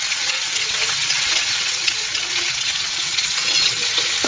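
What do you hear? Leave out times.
Pounded chilli-and-belacan spice paste sizzling in hot oil in a wok as it starts to fry, with a few scrapes and taps of a metal spatula against the wok as it is stirred.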